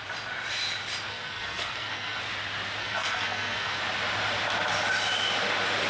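A Class 55 Deltic diesel locomotive hauling coaches approaches and passes, its twin Napier Deltic two-stroke engines growing steadily louder as it nears. In the last couple of seconds its wheels click over the rail joints, with brief high wheel squeals.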